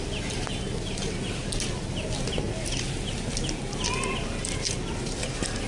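Small birds chirping in short, quick repeated calls, mixed with light scattered clicks.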